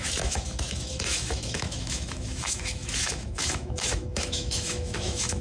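A deck of oracle cards being shuffled and handled by hand: irregular soft slaps, taps and rustles of card stock.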